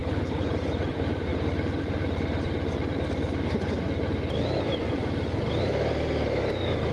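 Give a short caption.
Honda Crosstourer's V4 engine running at low road speed.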